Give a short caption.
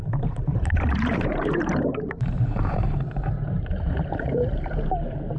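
Scuba diver breathing through a regulator underwater.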